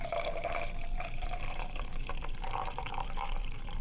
Sound effects > Objects / House appliances
Coffee Poured into Steel Tumbler
8 oz of coffee poured from a carafe into a stainless steel Kinto Travel Tumbler. Recorded with Zoom F3 and SO.1 omni mics.
coffee, liquid, metal, tumbler